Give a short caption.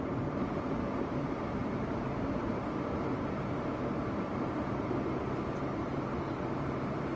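Car driving at steady speed, heard from inside the cabin: engine hum and tyre-on-road noise, even throughout with no sudden changes.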